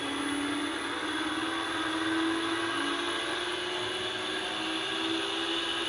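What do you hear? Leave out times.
Three-phase 3 hp induction motor running steadily on a variable-frequency drive set to 50 Hz, converted from 220 V single-phase supply. It gives a steady hum and whine with several tones that waver slightly in pitch.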